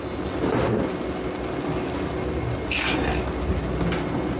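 A ladle scooping and stirring cooked coconut rice in a large metal pot, with two brief scrapes against the pot, one just under a second in and another about three seconds in.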